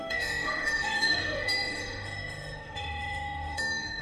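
Bronze Arcosanti windbells ringing: several bell tones overlap, hold and slowly fade, and a fresh strike comes near the end.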